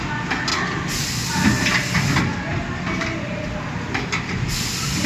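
Automated paintbrush-making machines running, with two long hisses of compressed air, one starting about half a second in and another near the end.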